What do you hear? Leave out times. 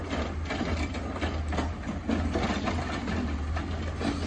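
Garbage truck running with a steady low engine drone, overlaid by repeated clanks and knocks from the collection work.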